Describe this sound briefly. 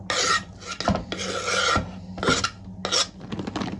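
A kitchen knife cutting and scraping on a wooden cutting board: a run of irregular rasping strokes with light knocks between them, as radishes are sliced and chopped vegetables are swept off the board into a plastic bowl.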